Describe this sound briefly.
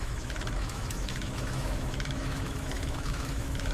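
Steady low wind rumble on an action-camera microphone, with tyre and road noise from a road bike climbing slowly.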